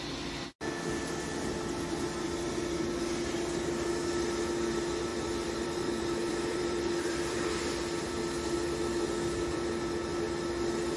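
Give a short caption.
Heavy CNC lathe running, a steady machine hum with constant tones and no strokes or knocks.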